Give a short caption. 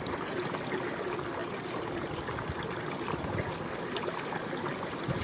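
Shallow river water flowing and rippling steadily.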